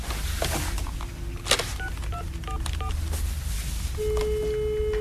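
Telephone line heard through the handset: a steady dial tone, a quick run of touch-tone key beeps as a number is dialled, then a steady ringing tone on the line starting about four seconds in.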